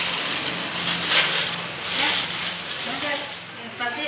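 Gift-wrapping paper rustling and tearing as a present is unwrapped, louder in a crackling surge about one and a half seconds in, over background chatter and a steady low hum.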